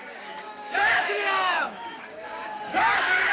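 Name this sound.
crowd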